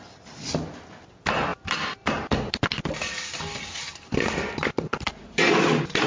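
Kitchen handling sounds: a cleaver slicing pork belly on a wooden chopping board, then a run of sharp metal clinks and knocks as a stainless steel bowl and a wok are handled and the wok is set down on a gas stove.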